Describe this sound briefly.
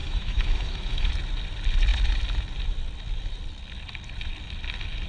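Mountain bike ridden over a dirt and gravel forest trail, heard from a chest-mounted camera: a steady low rumble of tyres and air with frequent rattles and knocks from the bike over bumps.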